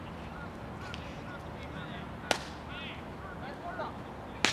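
Two sharp smacks about two seconds apart, the second the louder, typical of a baseball popping into a catcher's leather mitt, over faint calls of players.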